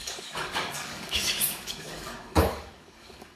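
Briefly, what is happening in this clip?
Irregular knocks, thumps and rustles of a squirrel monkey jumping about and landing on furniture.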